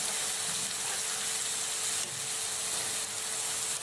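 Masala gravy with fried king fish slices sizzling steadily in a frying pan on the stove, with a steady low hum underneath.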